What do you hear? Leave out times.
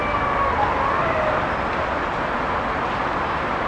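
Steady sound of a distant freight train hauled by an ÖBB electric locomotive approaching along the line.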